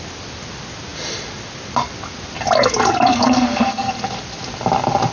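Beer poured from a quart glass bottle into a glass beer mug: a click about two seconds in, then the beer glugging out of the bottle neck and splashing into the mug, pausing briefly and starting again near the end.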